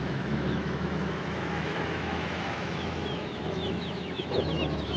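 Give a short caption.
A cage full of zebra finches and other small birds, many quick high chirps overlapping without pause, over a steady low hum.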